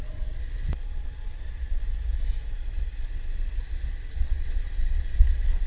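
Strong wind buffeting the microphone on a moving motorcycle: an uneven, gusting low rumble. There is one sharp click about a second in.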